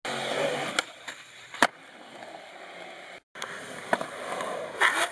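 Skateboard wheels rolling on rough concrete, broken by a few sharp clacks of the board. A louder scraping, clattering stretch comes near the end. The sound cuts out abruptly twice.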